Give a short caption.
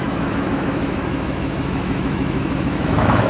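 Sports car engines accelerating hard in three surges, the pitch climbing through the revs each time before falling away, over steady traffic noise.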